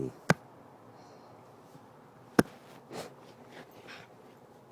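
A puppy gives a brief low growl as it plays with a sock, then a few soft sniffing breaths close to the microphone. Two sharp clicks, about two seconds apart, are the loudest sounds.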